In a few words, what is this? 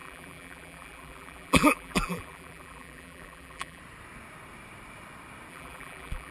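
cough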